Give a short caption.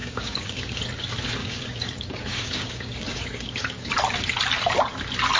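Kitchen tap running into a stainless-steel bowl of water and young radish greens.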